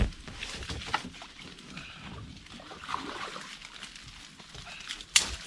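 Mangrove branches and leaves rustling as hands work through them to free a fly line that a hooked tarpon has run into the mangroves, with some water sloshing and a sharp knock about five seconds in.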